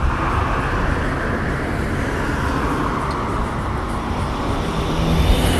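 Road traffic: a steady noise of car engines and tyres on the street, swelling as a vehicle passes close by near the end.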